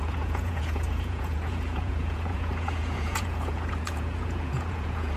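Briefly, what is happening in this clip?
Steady low hum of an idling van engine heard inside the cab, with faint chewing and a couple of soft clicks.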